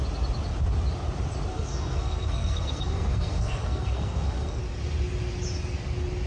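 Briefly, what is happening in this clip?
Songbirds chirping faintly and sparsely over a steady low rumble.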